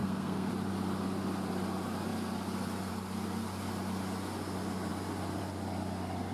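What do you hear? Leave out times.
Diesel engine of a loaded Mitsubishi Fuso three-axle truck pulling slowly uphill.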